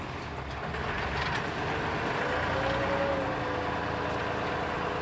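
Small wooden tour boat's engine running steadily, a continuous mechanical hum, with a faint held tone through the second half.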